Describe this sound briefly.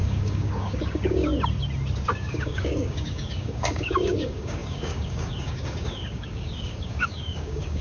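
Young Vietnamese and Brazilian-breed chickens clucking as they peck at grain, with many short high chirps throughout.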